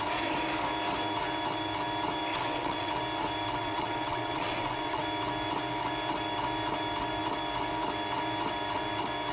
Sound effects > Other mechanisms, engines, machines
PLA 3d Printer by TamOcello - monoprice ultimate 3 (printer) - pixel 9 pro xl (recorder)
Uploading on behalf of TamOcello. A monoprice ultimate 3 printing one layer. Recorded with a Pixel 9 pro Xl, google recorder app, placed on-top of the printer. You don't have to credit, but if you do, please include : PLA 3d Printer by TamOcello.
3d-printer, Indoor, Ontop, phone-recording, Pixel9, Pixel-9-pro-xl, PLA, Single-layer, TamOcello